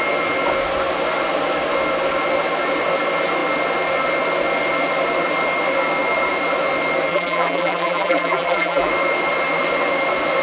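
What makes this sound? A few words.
electric motor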